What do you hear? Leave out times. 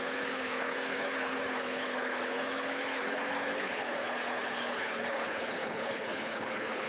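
Can-Am ATV engine running steadily under way on a trail.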